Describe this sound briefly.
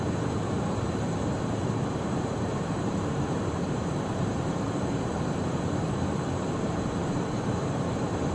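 Steady in-flight cockpit noise of a Cessna Citation Mustang, a light jet with two Pratt & Whitney Canada PW615F turbofans: an even rush with faint high whines held constant throughout.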